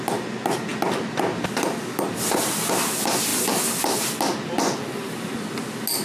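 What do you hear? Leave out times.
Hammer driving nails into a boot's rubber heel lift and heel stack, a long run of quick light strikes.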